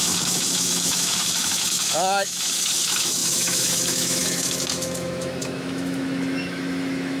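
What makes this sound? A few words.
excavator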